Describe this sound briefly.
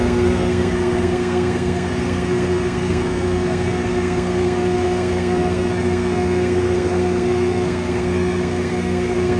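The John Deere 6068HFG85 six-cylinder diesel engine of an MTU DS180 generator set running steadily at constant speed.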